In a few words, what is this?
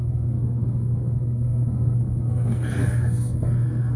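hum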